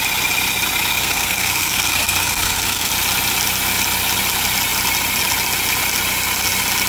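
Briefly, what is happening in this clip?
Balloon-powered paper boxer-twin air engine running steadily at about 1000 RPM: a fast, even ticking rattle of the paper pistons and valve, over a constant airy hiss.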